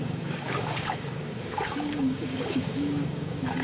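Scattered rustling and crackling of tall grass stalks as someone moves and works in among them. A faint low hum comes and goes in the second half.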